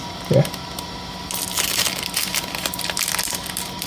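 Foil booster pack wrapper crinkling and crackling in the hands as it is torn open, starting about one and a half seconds in and going on as a dense run of rapid crackles.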